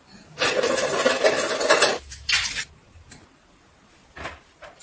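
Hand tap in a tap wrench cutting a thread in cast metal: a harsh rasping scrape lasting about a second and a half, then a shorter one, followed by a couple of light knocks.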